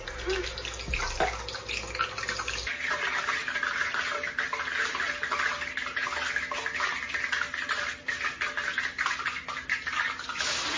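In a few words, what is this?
frying oil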